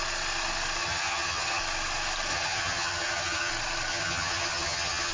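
Electric deep-drop fishing reel winding in line under the load of a hooked fish, a steady motor hum with an even tone.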